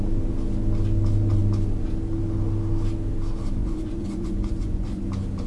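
Bristle brush dabbing and stroking oil paint onto a textured stretched canvas: a run of quick, faint, irregular scratchy strokes. Under it runs a steady low hum.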